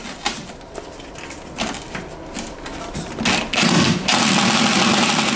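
Light clicks and knocks of tools and plastic wheel-arch liner parts being handled, then a cordless power driver runs for about two seconds, undoing a liner fastener, and stops abruptly shortly before the end.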